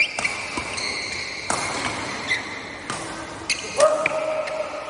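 Badminton rally: rackets strike the shuttlecock with sharp cracks, about six in irregular succession with the loudest near the end, while court shoes squeak on the hall floor.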